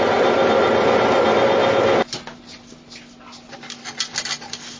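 A machine running loudly with a steady hum, cutting off abruptly about two seconds in. After that comes a quieter low hum with scattered clicks and knocks.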